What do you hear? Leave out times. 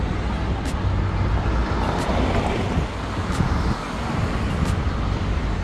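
Steady low engine hum under an even rushing noise, as of a moving motor vehicle.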